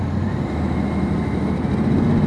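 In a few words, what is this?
bus engine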